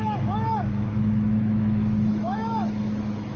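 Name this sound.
car engine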